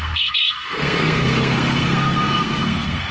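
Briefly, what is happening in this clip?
Road traffic heard from inside a moving car: steady engine and road noise.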